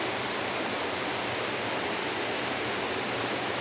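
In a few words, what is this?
waterfall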